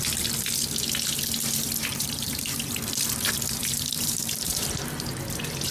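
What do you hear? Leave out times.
Water from a garden hose spraying onto a motorcycle drive chain and rear sprocket, splashing and dripping off onto the ground as the cleaning mix is rinsed away.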